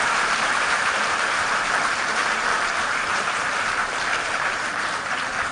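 Audience applauding, the applause thinning out near the end.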